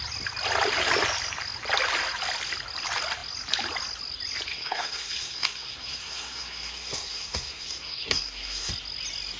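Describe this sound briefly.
Shallow stream water sloshing and splashing in short bursts as a person wades and gropes by hand along the muddy stream bed for snails.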